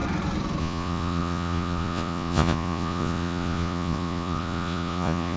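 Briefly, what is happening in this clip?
Outboard motor of an inflatable boat running steadily at low speed, its whine wavering slightly in pitch.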